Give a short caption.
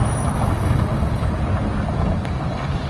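Chevrolet Silverado 2500HD service truck driving slowly on a dirt lot.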